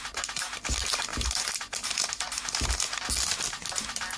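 Foil Pokémon booster-pack wrapper crinkling and rustling in the hands in irregular bursts as the pack is opened, with a few soft knocks of handling.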